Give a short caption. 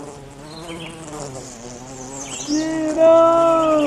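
Bumblebee in flight, buzzing steadily.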